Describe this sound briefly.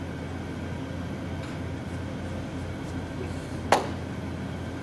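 Steady low room hum, with about three sharp clicks scattered through it.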